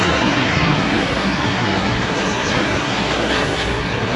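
Steady outdoor background rumble, like distant traffic, with a few faint high chirps.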